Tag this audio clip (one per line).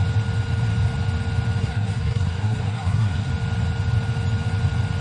airflow
fan
field-recording
industrial
ventilation